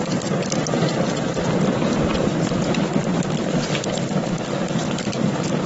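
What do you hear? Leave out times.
Wood logs burning in a fireplace: faint, frequent crackles and pops over a low, steady rush of the flames.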